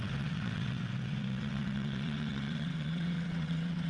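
A John Deere farm tractor's engine working hard under full load as it pulls a weight-transfer sled. Its pitch climbs a little over the first couple of seconds, then holds steady.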